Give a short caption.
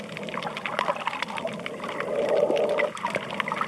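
Underwater sound over a coral reef: a steady wash of water noise with many fast crackling clicks.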